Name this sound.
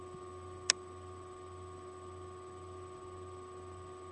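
electrical hum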